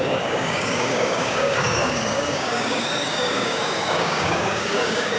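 Several 1:10 electric RC off-road buggies racing together, their motors and gears whining in overlapping pitches that rise and fall as they speed up and slow down. A sharp click comes about a second in.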